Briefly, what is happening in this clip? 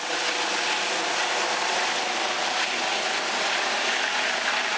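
ADAC rescue helicopter in flight just after takeoff: steady, loud turbine and rotor noise.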